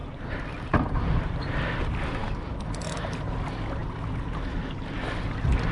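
Wind buffeting the microphone over the sea, with a steady low rumble and one sharp knock about half a second in.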